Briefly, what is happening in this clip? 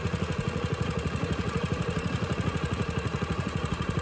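Small four-stroke engine of a homemade belt-drive longtail mud motor running steadily with a rapid pulsing beat.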